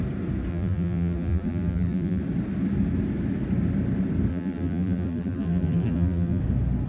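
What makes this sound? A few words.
reversing beeper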